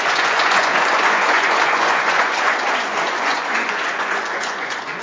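Audience applauding, a steady wash of clapping hands that dies away near the end.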